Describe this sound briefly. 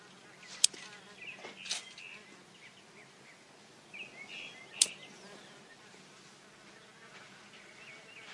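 Housefly buzzing in flight, the buzz coming and going.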